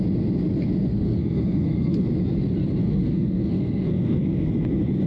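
Jet airliner's engines and airflow heard inside the cabin during the climb after takeoff: a steady low rumble with a faint high tone running through it.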